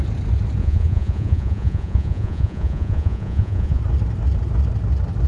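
Vintage John Deere two-cylinder tractor engine running at low speed as it drives past, its exhaust a steady, rapid low pulsing, with other tractor engines running behind it.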